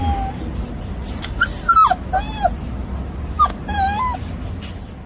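Young Jindo puppies whining and yelping in a series of short, high-pitched cries that bend up and down in pitch, loudest about two seconds in.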